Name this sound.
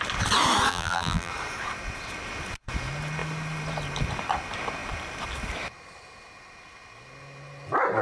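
dog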